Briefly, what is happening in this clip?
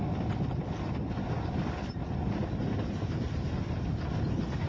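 M4 Sherman tank's engine running steadily while its steel tracks clatter as it climbs onto and rolls over a small saloon car, crushing it.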